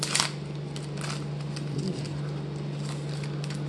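Trading-card pack wrapper crinkling and cards being handled: scattered short crackles and clicks, over a steady low hum.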